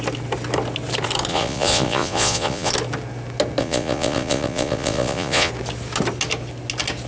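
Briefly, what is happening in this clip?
Ratchet wrench clicking in quick runs, with short pauses, as the throttle body's 10 mm mounting bolts are run down and tightened.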